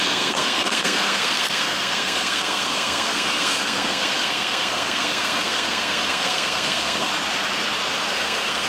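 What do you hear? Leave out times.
Liliput BR 01.10 model steam locomotive running past with its coaches.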